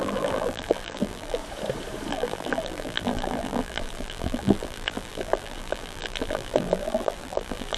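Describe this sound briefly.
Water heard underwater, muffled gurgling and bubbling around the camera.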